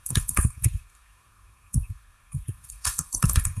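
Computer keyboard typing: a quick run of keystrokes, a pause broken by a single stroke, then a second run of keystrokes.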